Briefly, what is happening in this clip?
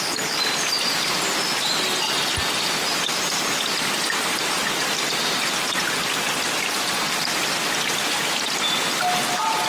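Running water trickling and splashing steadily, with many sharp drops falling and pattering throughout.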